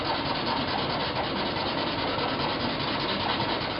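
Black felt-tip marker scrubbing back and forth on paper, shading in a dark area; faint and steady.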